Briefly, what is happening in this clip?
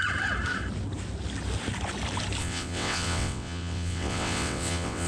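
Spinning reel being cranked to bring in a hooked small pike.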